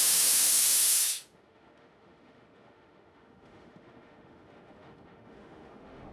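Homemade sugar-propellant rocket motor in a PVC casing with an all-steel nozzle firing on a static test stand: a loud, even hiss of exhaust that cuts off suddenly after about a second and a half. The burn is short because the heat at the steel nozzle was too much for the PVC casing. Wind on the microphone follows.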